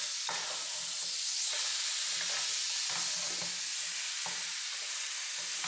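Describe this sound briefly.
Chicken pieces sizzling as they fry in lard and garlic in an aluminium pot, with a wooden spoon stirring and scraping through them. Short clicks of the spoon against the pot run throughout.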